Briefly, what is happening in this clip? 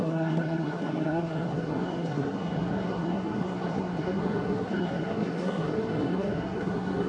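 Boeing 737-800's CFM56-7B turbofan engines at taxi power heard inside the cabin.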